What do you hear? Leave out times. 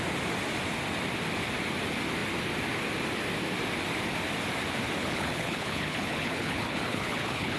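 Flash-flood water rushing over a rocky waterfall in a swollen river, a steady, unbroken roar of fast, heavy flow.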